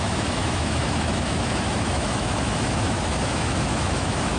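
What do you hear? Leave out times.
Muddy floodwater pouring over a weir into churning foam below: a loud, steady, unbroken rush of water.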